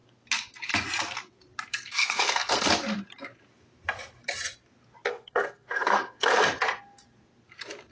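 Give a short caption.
A plastic toy train engine and coach being handled and fitted back together: scattered sharp clicks and small rattles.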